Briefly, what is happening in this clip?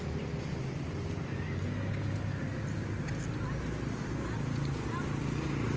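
Street traffic: motorcycles and motorcycle tricycles running and passing close by, with a steady low engine hum under it.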